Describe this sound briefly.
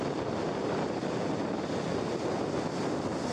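Ocean surf washing up a sandy beach: a steady rushing wash of waves.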